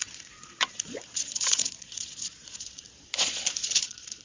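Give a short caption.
Nylon cast net rustling and crackling against the grass as it is lifted and shaken, in several bursts.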